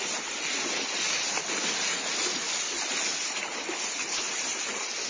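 Swollen, muddy jungle stream rushing steadily.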